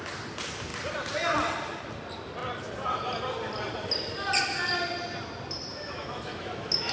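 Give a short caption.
Basketball game in a large gym: a ball bouncing on the hardwood floor again and again, with players' voices calling out, all echoing in the hall.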